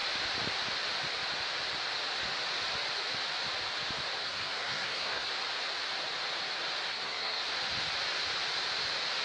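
Heavy rain pouring steadily onto trees and grass, an even hiss that grows a little louder near the end.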